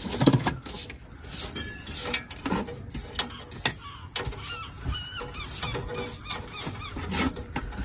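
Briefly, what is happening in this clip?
Irregular knocks, scrapes and brushing from clearing dust and paint chips off a freshly sanded wooden boat deck.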